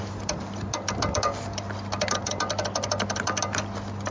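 Worn pulley bearings on a VW 2.8 VR6 accessory drive, the belt tensioner and the water pump, spun by hand with the belt off, giving a fast, irregular clicking rattle. The tensioner is the louder, worn enough to need replacing; the water pump is a bit quieter.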